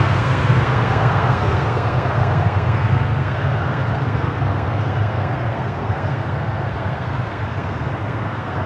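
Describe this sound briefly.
Boeing 747-8's four GEnx jet engines at takeoff power: a loud, deep, steady rumble.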